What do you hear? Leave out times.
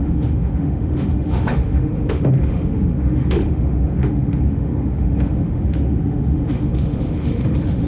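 A serrated knife cutting honeycomb out of a wooden frame along the wood: a few soft, scattered scrapes and clicks of the blade against the wax comb and the frame, over a steady low hum.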